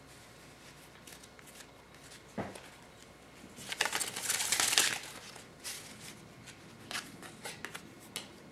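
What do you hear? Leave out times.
A deck of paper playing cards being handled: faint rustling of the card edges as a wide fan is closed and the deck squared.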